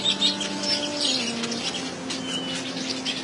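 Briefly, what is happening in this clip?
Male weaver bird chattering at its woven grass nest.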